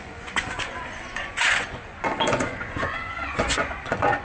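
A handful of sharp metallic clinks and knocks, the loudest about a second in, as a Royal Enfield Bullet's front wheel with its drum brake plate is lifted into the fork and the brake plate's slot is seated on the fork's locating lug.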